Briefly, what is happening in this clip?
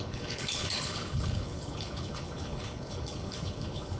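Margarita poured from a cocktail shaker over ice in a glass: a thin stream of liquid trickling onto the ice, after a click or two as the shaker's cap comes off.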